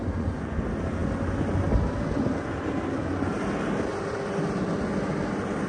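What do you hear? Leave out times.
Diesel engine of a Liugong motor grader running steadily while working gravel.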